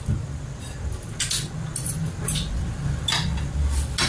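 About five short, sharp clicks at irregular intervals over a faint, steady low hum.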